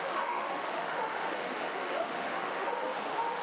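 A dog barking and yipping a few times over a steady murmur of crowd voices.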